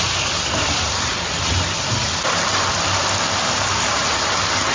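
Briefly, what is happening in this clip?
Diced potatoes frying and sizzling in a nonstick wok, stirred with a wooden spatula that knocks against the pan.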